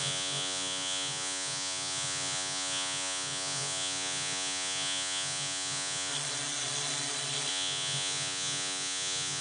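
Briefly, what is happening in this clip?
Multirotor drone's electric motors and propellers running with a steady hum, heard up close from the camera carried beneath it.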